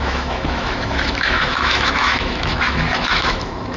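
Craft paper rustling and crinkling as it is handled, in a run of short crackly bursts from about a second in until shortly before the end.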